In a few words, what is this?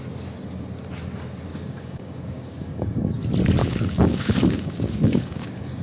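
pouring water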